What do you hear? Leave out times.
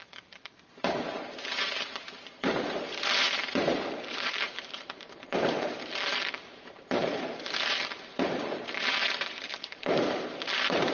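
Aerial fireworks bursting one after another.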